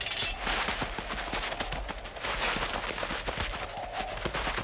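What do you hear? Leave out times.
Dense, irregular clatter of sharp knocks and impacts.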